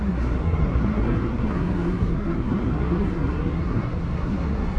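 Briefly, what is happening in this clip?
Cabin sound of a moving electric suburban train: steady rumble of wheels on the rails and carriage noise.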